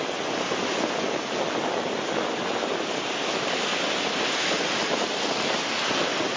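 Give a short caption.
Sea surf breaking and washing in the shallows of a sandy beach, a steady rush of waves.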